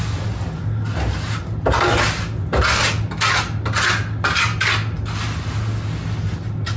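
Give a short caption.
Hand trowel working fresh concrete in a floor patch: many quick scraping strokes in runs with short pauses, over a steady low hum.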